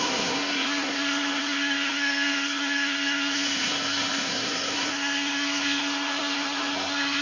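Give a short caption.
Carpet extractor's vacuum motor running with a steady whine while its hand tool is worked over wet car floor carpet.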